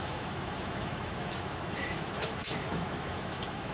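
A few light clicks and a brief squeak from lab equipment handled on a benchtop, the sharpest click a little past the middle, over steady room hum.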